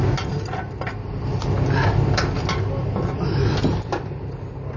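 Scattered clicks and knocks of handling against steel scaffold frames close to the microphone, over a steady low drone; the knocking thins out after about four seconds.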